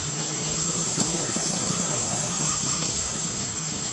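Steady, low engine drone of motor traffic running on without a break.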